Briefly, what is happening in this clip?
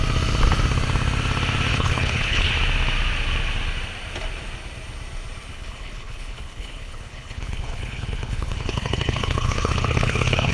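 Honda Shadow VT750's V-twin engine running under way, heard from the rider's seat.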